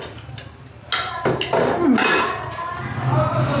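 Forks and cutlery clinking against plates as people eat at a table, with a few sharp clinks starting about a second in.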